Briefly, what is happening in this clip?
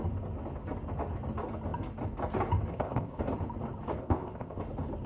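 Grundig FIBERCatcher front-loading washing machine drum turning, with wet laundry tumbling and water sloshing in repeated knocks and splashes over a steady low hum.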